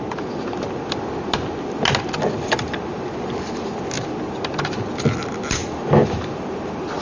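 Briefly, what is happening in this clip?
Plastic wiring connectors being pushed onto a car door's power window, door lock and mirror switch panel: scattered sharp clicks, about five of them louder, with light rattling of the plastic panel and wires in between.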